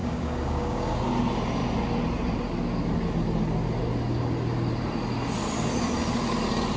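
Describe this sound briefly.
Class 170 Turbostar diesel multiple unit running along the platform.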